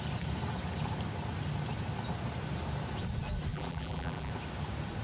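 Outdoor ambience: short, high bird chirps and whistled notes, a few of them gliding in pitch, scattered over a steady low rumble.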